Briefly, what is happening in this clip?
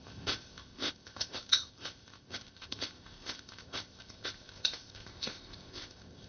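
Crisp protein muesli of extruded rice crisps and clusters being chewed and scooped with a spoon through a bowl of milk: a string of small, irregular crunches and clicks.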